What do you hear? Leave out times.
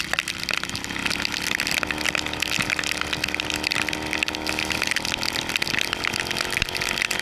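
Heavy rain pelting the camera in a dense crackle over wind rush, with the Ducati Hypermotard's L-twin engine running underneath.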